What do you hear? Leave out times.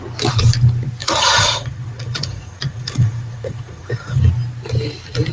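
Scattered faint clicks and taps of a computer keyboard and mouse, with a low steady hum underneath.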